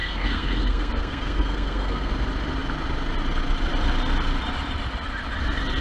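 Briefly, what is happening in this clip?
Sodi SR4 go-kart engines running on track, a loud continuous drone heavy in the low end that eases slightly a couple of times.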